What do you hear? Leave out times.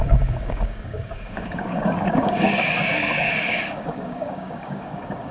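Scuba diver breathing through a regulator underwater.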